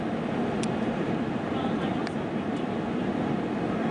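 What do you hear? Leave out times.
Steady cabin noise of an airliner in descent, heard from a window seat over the wing: a constant low rush of engines and airflow with no change in level.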